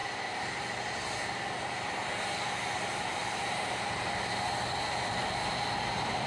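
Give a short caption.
Narrow-gauge steam locomotive hissing steam steadily as it approaches, growing gradually louder, with no exhaust beats.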